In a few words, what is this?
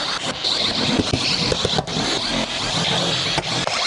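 cordless drill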